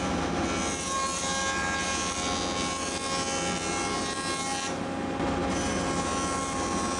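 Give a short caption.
Jointer (surface planer) running as a wooden board is pushed across its cutterhead: a steady machine hum under a rough cutting noise.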